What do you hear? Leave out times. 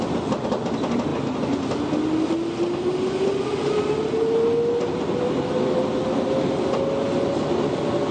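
Steady rumble inside an electric train's cab.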